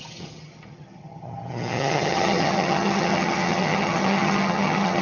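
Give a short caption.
Water running from an automatic sink faucet over a hand.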